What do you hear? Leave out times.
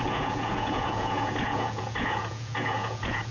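Rough rustling and knocking from a small gun-mounted action camera jostled as the player moves over dry leaf litter, with irregular knocks over a steady hum.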